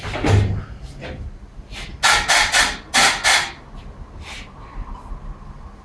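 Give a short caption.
Tyre-changing machine mounting a tyre on an alloy wheel: the turntable motor hums in spells while the tyre works over the rim, with quick runs of sharp hissing bursts and metal clunks and knocks from the machine's arm and head.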